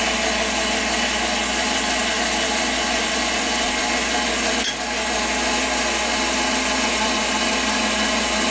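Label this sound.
electric motor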